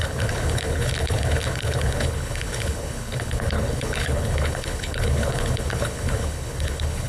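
Raindrops ticking irregularly on the camera housing, over wind rumbling on the microphone.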